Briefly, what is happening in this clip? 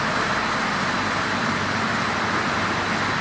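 Macaroni production line machinery running: a steady loud din of motors, fans and conveyors, with a thin steady high whine and a low hum underneath.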